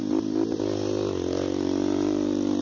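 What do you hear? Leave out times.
125 cc dirt bike engine running under load while riding over rough field ground, the revs rising and falling continuously with the throttle. It is heard close up from the handlebars.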